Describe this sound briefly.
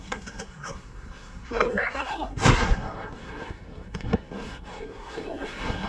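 Young children's voices at play.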